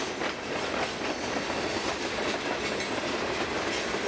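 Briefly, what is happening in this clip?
Freight cars rolling past on steel rails: a steady rumble with rapid clicking and clattering of wheels over the track, and brief high-pitched wheel squeals.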